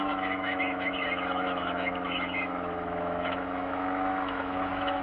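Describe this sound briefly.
Kia Sportage engine running at low, steady revs, heard from inside the cabin as the vehicle crawls along a dirt track.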